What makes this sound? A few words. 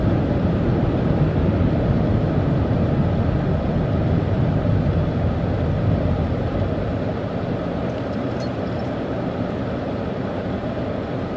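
car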